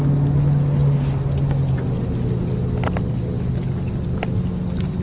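Low steady hum of a small aluminium boat's motor idling, easing off about two seconds in, with a few faint clicks later.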